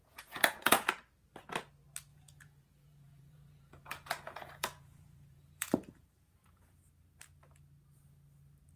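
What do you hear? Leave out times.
Lipsticks and other small plastic makeup items being rummaged through and handled.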